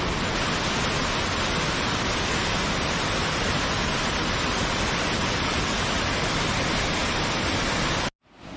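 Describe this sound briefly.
Waterfall pouring over rock into a pool: a steady rush of water.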